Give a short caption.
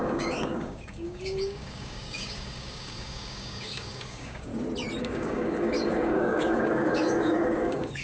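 King cobra growling: two long, low, hoarse hisses.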